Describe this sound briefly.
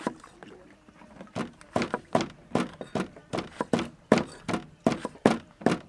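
Cleaver chopping eggplant on a thick wooden chopping block.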